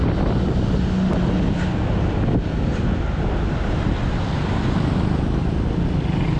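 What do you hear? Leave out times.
Steady wind rush and road noise on a helmet-mounted microphone while riding a motorcycle, with a low engine hum rising out of it now and then.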